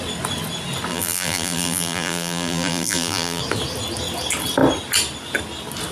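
Close-miked eating sounds from chicken eaten by hand: soft wet mouth clicks and smacks while chewing, with scattered short clicks, the loudest two about four and a half seconds in.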